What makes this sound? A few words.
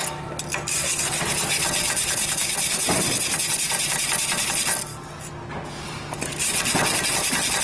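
air hose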